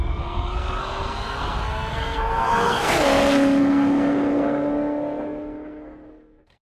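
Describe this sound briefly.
A car engine accelerating.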